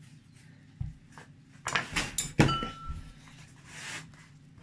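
Kitchen handling noise on a wooden cutting board: a dull thump about a second in, then a loud cluster of knocks and rustling with a brief ringing clink, and a softer rustle near the end.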